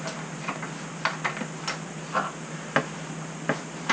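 A series of light, irregular clicks and ticks, about eight in four seconds with no steady rhythm, over a faint steady hum.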